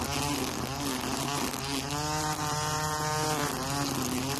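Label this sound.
string trimmer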